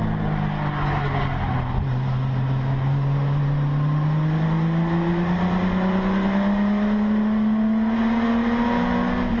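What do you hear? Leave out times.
Race car engine heard from inside the cabin at racing speed.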